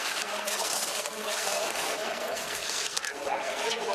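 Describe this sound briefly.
Alpine skis carving and scraping through parallel slalom turns on slick, hard-packed snow, a run of short hissing scrapes.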